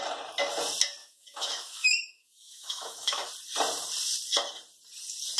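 A metal spoon stirring and scraping a thick onion-and-mint mixture in a stainless steel pot, in a series of strokes with clinks of metal on metal.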